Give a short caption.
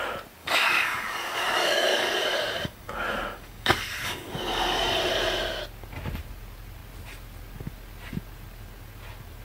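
Breaths blown into a soft silicone hippo balloon.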